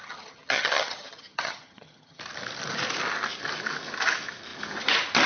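Skateboard wheels rolling over rough asphalt with a gritty rumble. Several loud clacks of the board on the pavement come about a second in, again shortly after, and near the end.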